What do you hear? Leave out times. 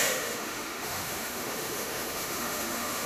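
Duct-cleaning equipment running, with air rushing through sheet-metal ductwork as a steady noise.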